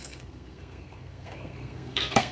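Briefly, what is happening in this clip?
1996 Honda Rebel 250's small parallel-twin engine running steadily.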